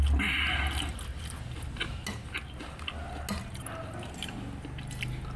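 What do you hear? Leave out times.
A man chewing and eating satay and rice close to the microphone, with many small scattered clicks from mouth and spoon.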